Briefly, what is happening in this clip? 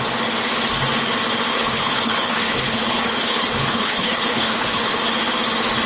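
Large single-cylinder stationary engine turning over slowly on compressed air, a steady loud hiss and rush with a faint slow beat beneath. It is not going fast enough to lift its governor.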